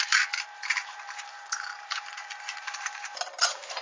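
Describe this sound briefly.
Metal clinks and clatter of hand tools and steel parts: bolts, a wrench and a steel plate on a steel wheel rim.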